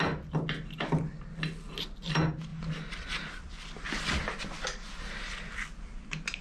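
Scattered metal clicks and knocks, with a scraping rub about four seconds in, as the cross-slide screw of a Harrison lathe is worked forward by hand during its strip-down.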